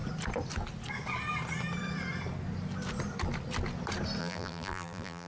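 A rooster crows once, starting about half a second in and lasting over a second. Sharp knocks of a wooden spoon against the mortar come as shredded green papaya salad is tossed, the loudest about three and a half seconds in.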